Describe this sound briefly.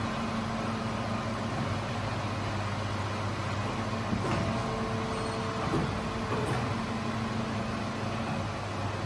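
Automatic bakery dough machine running with a steady low motor hum and rattle. A higher whine comes and goes a few times, and there are occasional short knocks.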